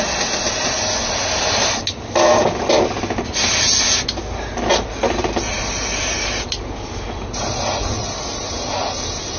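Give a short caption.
Airbrush spraying paint with a steady hiss that stops briefly several times, over a low steady hum.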